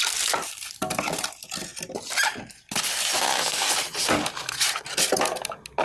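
Hands unpacking a plastic-bagged MIDI keyboard from its styrofoam end caps: the plastic bag crinkles and rustles, the foam rubs against the keyboard, and there are scattered light knocks and clicks of handling.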